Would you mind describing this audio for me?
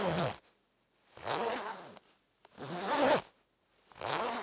Sound effects > Objects / House appliances
The sound of a zipper lock. Recorded on Tascam Portacapture X8. Please write in the comments where you plan to use this sound. Don't forget to put five stars in the rating.